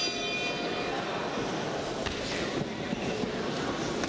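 Ring bell struck once and ringing out, fading over about a second, signalling the start of the round.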